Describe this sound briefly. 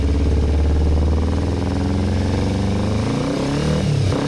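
Kawasaki motorcycle engine running through an aftermarket racing exhaust.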